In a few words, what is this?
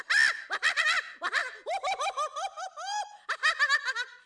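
laughter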